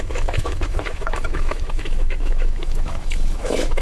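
Close-miked ASMR eating sounds: wet chewing and smacking of a mouthful of rice in egg sauce, with irregular clicks from a wooden spoon scooping in a glass bowl. A denser burst of mouth noise comes near the end as the next spoonful goes into the mouth.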